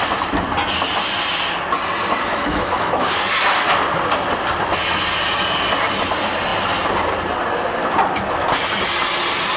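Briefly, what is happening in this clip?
Fully automatic pet-food bag-filling and sealing machine running, with a steady mechanical clatter. Several short bursts of air hiss from its pneumatic cylinders break through at uneven intervals.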